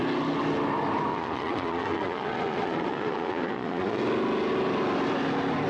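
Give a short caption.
Several race car engines running hard around the track, several pitches at once, each swelling and falling away as cars go by.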